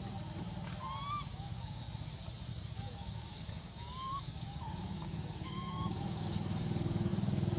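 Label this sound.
insects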